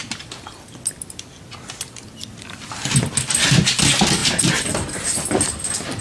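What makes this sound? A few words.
dog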